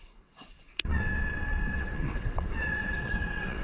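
After about a second of quiet, wind rushes over the microphone of a moving bicycle. Over it come two long, steady high-pitched whines of about a second each.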